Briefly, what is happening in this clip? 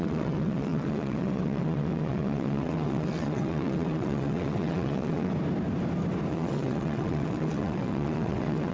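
Jet airliner cabin noise in flight: a steady, even low rush of engines and airflow.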